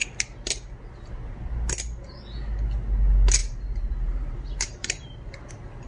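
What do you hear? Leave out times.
Atropos Kali's Mercy trainer balisong with titanium channel handles being flipped: a dozen or more sharp, irregular clicks as the handles swing on their pivots and meet.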